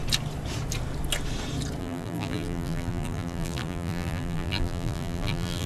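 Tableware sounds of eating: chopsticks clicking and tapping against plastic takeout containers and a stew pot, as scattered small ticks over a steady low hum.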